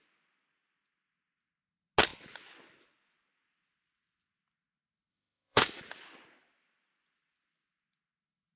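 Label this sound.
rifle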